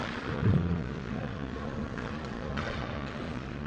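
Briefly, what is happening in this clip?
Ice hockey play in a rink.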